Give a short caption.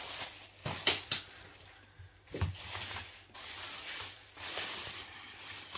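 Thin clear plastic crinkling and rustling in uneven bursts as it is spread over and tucked around a bowl of dough.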